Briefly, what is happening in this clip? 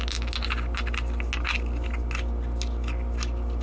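River rocks knocked and rubbed together by hand, giving a string of irregular sharp clicks and small scrapes over a steady low hum.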